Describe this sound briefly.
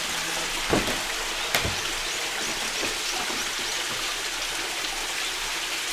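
Water splashing and trickling steadily.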